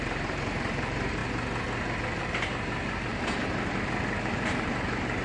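Diesel tractor engine idling steadily, with a few faint clicks over it.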